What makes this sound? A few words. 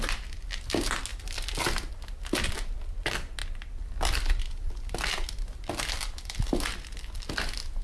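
footsteps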